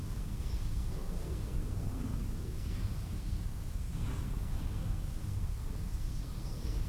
Baxtergate, Whitby, UK - inside ... St Ninians Church ... outside ... Whitby ...
inside ... St Ninians Church ... outside ... Whitby ... lavalier mics clipped to sandwich box ... bird calls ... herring gull ... dunnock ... background of voices and traffic ...